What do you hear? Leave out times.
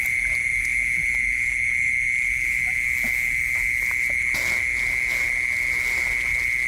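Steady night chorus of calling animals in a rice field, one high-pitched note held without a break. Scattered light clicks and small splashes come from hands working in shallow muddy water.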